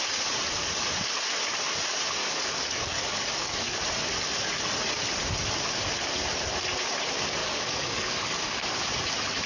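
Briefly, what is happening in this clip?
Glacier meltwater running and dripping at the ice front and cave mouth: a steady rush of water.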